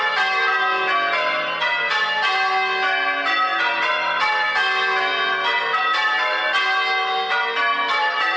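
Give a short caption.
Church tower bells ringing a continuous, evenly paced stream of strikes, one bell after another in turn, in the manner of English change ringing.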